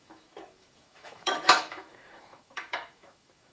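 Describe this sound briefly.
A cut piece of steel box section clanking against a steel frame as it is set in place and handled.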